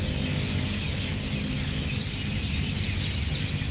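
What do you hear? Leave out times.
Many birds chirping and calling together in a dense, continuous chorus.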